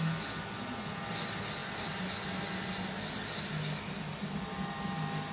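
Valve seat cutter spinning and cutting a valve seat in a Jaguar X300 cylinder head during a valve job: a steady machining noise with a high, slightly warbling whine over a low hum.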